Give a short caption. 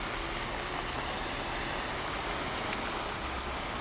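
Cars driving slowly through deep floodwater on a flooded road, pushing waves ahead of them: a steady rush of churning, splashing water with traffic noise and a low rumble beneath it.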